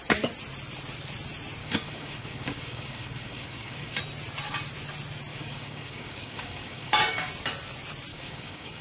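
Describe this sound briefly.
Steady high-pitched chorus of insects, with occasional sharp clinks and knocks.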